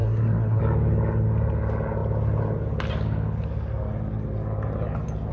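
A low, steady mechanical drone with a hum starts just after the beginning and fades near the end, over faint ballpark chatter. A single sharp knock comes about two and a half seconds in.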